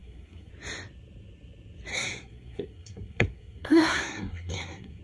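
A woman's breathy sniffs and gasps during an allergy sneeze build-up: about half a dozen short bursts, the longest and loudest about three and a half seconds in. A sharp click comes just before it.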